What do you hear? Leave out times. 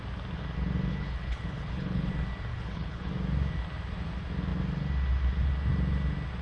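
Cat purring while nursing kittens.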